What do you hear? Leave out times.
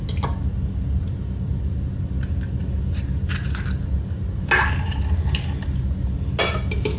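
A fork beating eggs in a glass jug.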